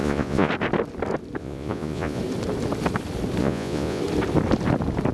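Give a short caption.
Wind buffeting the microphone over the steady rush of a house fire and hose spray, with many sharp crackles and pops from the burning building.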